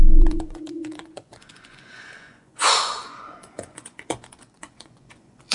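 Typing on a laptop keyboard: scattered light key clicks, with one sharper click near the end. A low held tone fades out in the first second, and a short hissing rush comes about three seconds in.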